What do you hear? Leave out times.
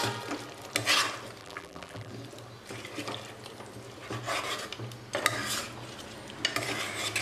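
Metal ladle stirring a thick ground onion-tomato-coconut masala paste into chicken frying in a steel pot.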